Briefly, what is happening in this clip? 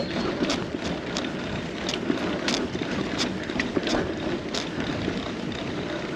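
Carrera Hellcat mountain bike being ridden along a trail: steady tyre noise with frequent sharp clicks and rattles from the bike.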